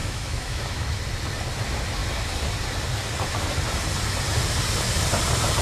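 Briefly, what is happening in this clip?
Narrow-gauge steam locomotive approaching with a coal train and passing close by, getting steadily louder. Its sound is mostly steam hiss over a low rumble, with a few faint clicks from the wheels on the rails.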